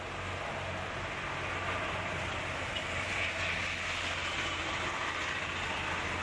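Steady traffic noise with a low engine hum, getting a little louder about half a second in.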